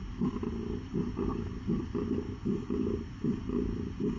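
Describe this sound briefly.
Mother cat purring loudly while nursing her kittens.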